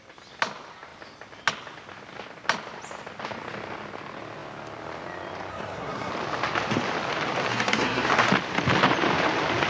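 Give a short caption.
A felled tree going over.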